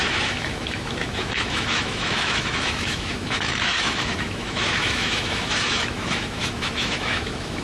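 Close-miked chewing of a mouthful of food, with mouth and smacking sounds in irregular bursts that die away near the end.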